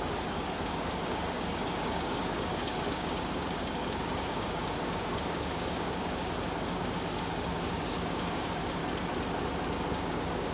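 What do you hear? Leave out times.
Diesel locomotive X20's engine running with a steady drone as it shunts slowly up to the carriages.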